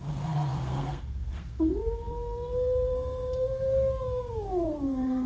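Siamese cat growling at another cat: a short hissing growl about half a second in, then a long, low yowl held steady and falling in pitch near the end.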